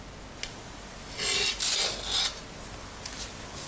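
A metal cake server scraping on a ceramic plate as a slice of cake is set down: a short scrape, a sharp tap about two seconds in, then a second brief scrape as the server slides out from under the slice.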